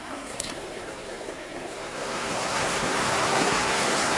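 Small river rushing over rocks, a steady noise of running water that grows louder about halfway through. A single light click sounds under half a second in.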